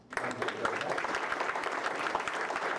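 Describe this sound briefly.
An audience applauding, many hands clapping together; it starts a moment in and runs on steadily.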